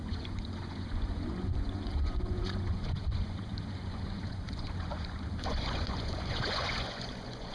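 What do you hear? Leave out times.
Water lapping and gurgling against a small sailboat's hull under way, over a steady low rumble.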